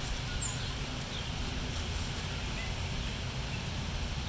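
Steady low outdoor rumble, with two short, thin, high chirps that fall in pitch, about half a second in and again near the end.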